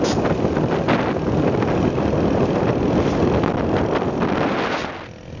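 Loud wind buffeting the microphone and road and engine noise from a vehicle moving at speed along the road. It fades down near the end.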